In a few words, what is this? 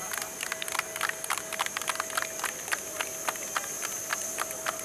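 clapping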